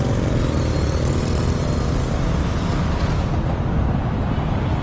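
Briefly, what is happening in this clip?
Road traffic: a steady rumble of engines and tyres.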